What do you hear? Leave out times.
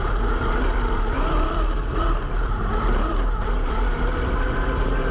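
Traxxas X-Maxx RC monster truck driving over rough grass, heard from a camera on its body: the brushless electric motor whines, rising and falling with the throttle, over a heavy rumble of the chassis, drivetrain and tyres on the bumpy ground.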